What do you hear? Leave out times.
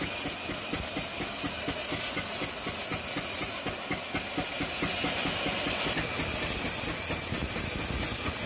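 Diesel-powered band saw running, its blade cutting lengthwise through a log with a steady high hiss over the engine's even, rapid beat.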